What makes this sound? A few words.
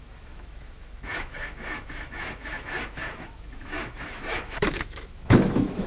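knife sawing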